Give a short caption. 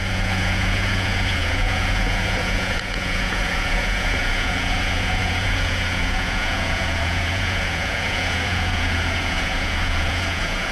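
Steady drone of a jump plane's engines and propellers heard inside the cabin: a low hum under a hiss of rushing air.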